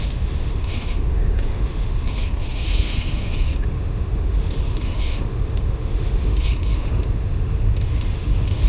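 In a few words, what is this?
animal calls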